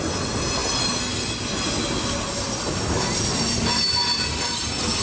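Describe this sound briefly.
Freight cars rolling past close by, steel wheels rumbling and clacking over the rail joints.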